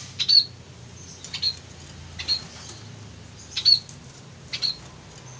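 Caged munias giving short, high chirps, about six of them roughly a second apart.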